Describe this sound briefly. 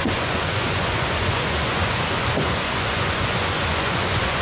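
A rocky mountain stream rushing steadily.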